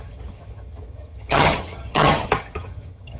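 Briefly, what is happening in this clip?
Handgun shots fired through a practical shooting stage: about fifteen sharp shots, some single and some in quick pairs, separated by short pauses while the shooter moves between targets, each shot ringing out briefly.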